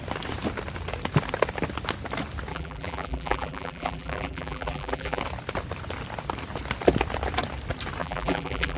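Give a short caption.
Heavy rain drumming on a tarp shelter, a dense patter of drops.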